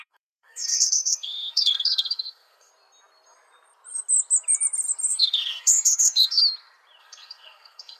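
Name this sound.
robin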